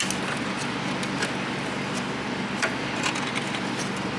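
Light clicks and taps of needle-nose pliers and small metal parts being handled, with one sharper click about two and a half seconds in, over a steady low hum.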